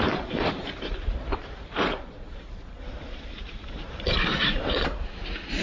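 Footsteps crunching through dry fallen leaves, in uneven bursts: a few steps at the start, one about two seconds in, a quieter stretch, then several steps together about four to five seconds in.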